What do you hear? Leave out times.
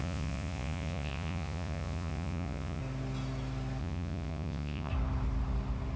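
Small boat's outboard motor running.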